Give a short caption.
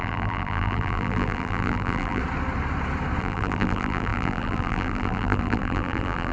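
Tracked all-terrain vehicle's engine running under load as the vehicle works through broken river ice.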